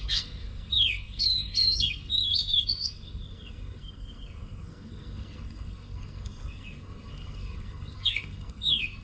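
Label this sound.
bird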